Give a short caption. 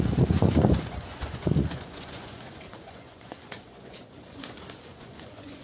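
A large flock of domestic pigeons cooing steadily in a loft.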